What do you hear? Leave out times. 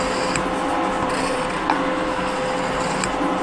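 Gould & Eberhardt metal shaper running and cutting metal.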